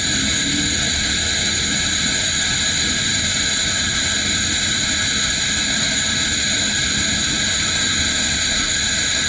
Sound effects > Other
AIRHiss-Samsung Galaxy Smartphone Aroma360, Mysterious Mists Nicholas Judy TDC
An aroma360 air hissing. Mysterious mists.
air, aroma360, hissing, mists, mysterious, Phone-recording